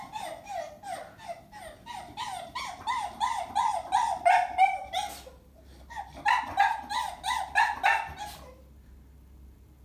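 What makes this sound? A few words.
intercom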